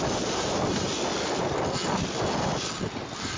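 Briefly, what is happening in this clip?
Wind buffeting the microphone and rushing sea water on a boat under way in choppy open water: a loud, steady noise with gusty surges.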